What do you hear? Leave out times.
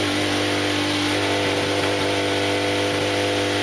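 BMW 700 RS's air-cooled flat-twin engine, heard from the cockpit, pulling uphill. The revs sag slowly.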